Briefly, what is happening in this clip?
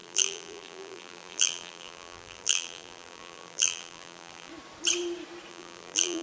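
An owl hooting low and soft.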